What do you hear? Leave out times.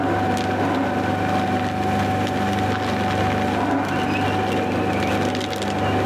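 Two-shaft plastic shredder running under load, its counter-rotating cutters tearing and crushing plastic bags and film with a dense crackle over the steady hum of the drive.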